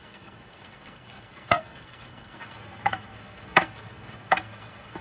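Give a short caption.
Food prep at a kitchen counter: scattered knocks of a knife and utensils on a cutting board and worktop.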